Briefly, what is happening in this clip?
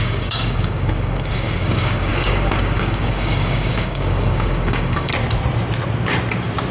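Hands kneading a soft khoya-and-flour dough on a steel plate.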